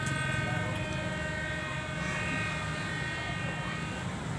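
A ferry's horn sounding one long, steady blast that stops about four seconds in, over a low steady rumble.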